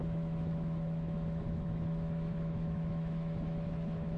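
Boat engine running at a steady speed: an even, unchanging hum over the noise of water and wind.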